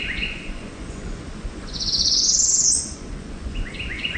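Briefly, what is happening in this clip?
Songbirds singing.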